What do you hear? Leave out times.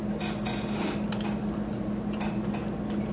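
Scattered light clicks and taps of a metal fork against a bowl of tuna, over a steady low hum.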